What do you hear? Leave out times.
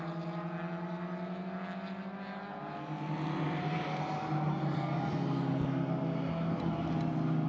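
Racing car engines under hard acceleration as several cars corner and power out onto the straight. The pitch climbs and drops back at each gear change, several times over.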